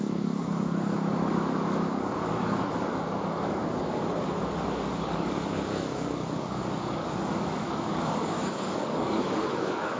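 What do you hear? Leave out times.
Road traffic passing close on a hill: a motorcycle.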